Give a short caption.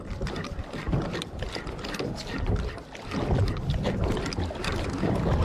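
Sounds aboard a small fishing boat at sea: wind buffeting the microphone and water moving against the hull. Scattered light knocks and clicks run throughout.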